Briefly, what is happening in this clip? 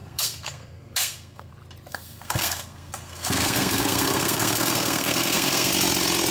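Stihl 026 Magnum 49 cc two-stroke chainsaw idling with a few handling knocks.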